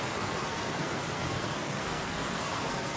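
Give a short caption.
A river in full spate: a steady rush of fast-flowing water.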